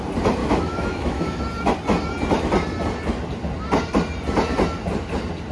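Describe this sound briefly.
Passenger coach wheels running over rail joints.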